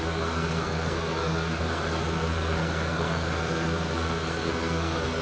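Electric fan running with a steady hum and whoosh, over water pouring from a plastic gallon jug into a plastic plant tray.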